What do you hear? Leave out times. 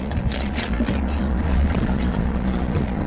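Handling noise of snack packages and things on the table close to the microphone: scattered clicks and knocks over a steady low hum.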